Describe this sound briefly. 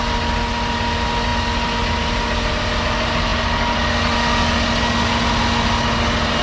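2021 Fendt 828 Vario tractor's 6.1-litre six-cylinder diesel engine idling steadily.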